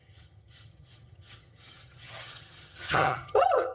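Metal apple slicer-corer being forced down through a whole apple: faint cracking as the blades work into the flesh, then a loud thunk about two and a half seconds in as it breaks through onto the plastic cutting board. A short vocal cry follows near the end.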